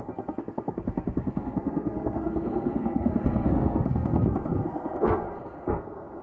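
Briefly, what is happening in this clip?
A long burst of sustained automatic gunfire.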